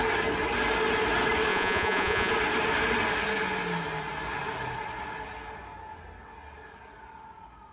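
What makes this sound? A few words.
flow bench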